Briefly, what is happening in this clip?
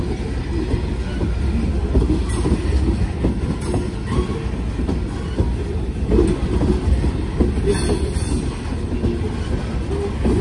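Open-top ballast hopper cars of a freight train rolling past: a steady rumble and clatter of steel wheels on rail.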